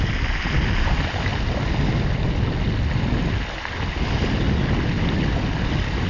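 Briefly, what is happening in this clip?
Loud, rumbling rush of wind buffeting the microphone mixed with moving water, while travelling down a flooded path.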